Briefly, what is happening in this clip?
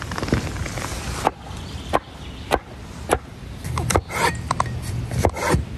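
A large knife chopping on a wooden cutting board, slicing button mushrooms.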